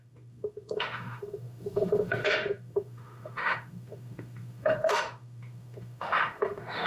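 Hands handling a plastic scale-model hull and small model parts: irregular clicks, taps and rustles as the pieces are set in place and the model is turned over, over a faint steady low hum.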